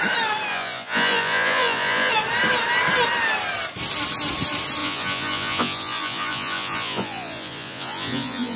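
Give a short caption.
An electric power tool working wood.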